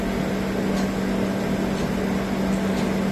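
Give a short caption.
Steady low hum with an even background hiss, like a running appliance or fan.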